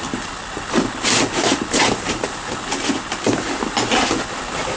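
A cardboard box being handled and worked open: scattered soft scrapes, rustles and light taps of fingers and packaging, with a few sharper ones between about one and two seconds in.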